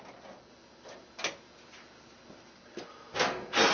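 Handling noise from refitting a flexible aluminium dryer vent duct: a few light clicks, then two short scraping rustles near the end.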